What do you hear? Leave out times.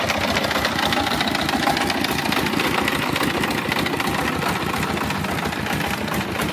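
Single-cylinder diesel engine of a two-wheel power tiller running steadily as the tiller is driven along, with a fast even beat.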